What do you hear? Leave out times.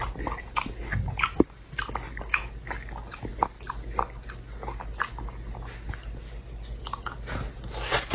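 Chimpanzee biting and chewing watermelon flesh, faint and close-up.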